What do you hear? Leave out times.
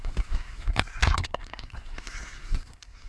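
Seawater splashing and sloshing around a small camera held at the nose of a surfboard, with many irregular knocks and rubs from a hand on the camera housing over a fluctuating low rumble.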